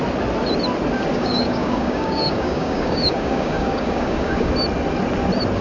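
Swollen river rushing steadily past the bank in a continuous wash of moving water, with short high bird chirps every second or so.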